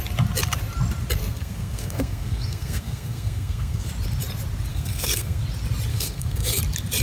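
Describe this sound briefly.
A flat metal blade digging and scraping in loose soil, making irregular scrapes and crunches of dirt over a steady low rumble.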